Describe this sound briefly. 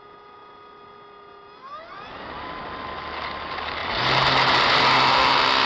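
E-flite Apprentice RC trainer plane's electric motor and propeller, heard from on board: a faint whine that dips and rises in pitch at low throttle.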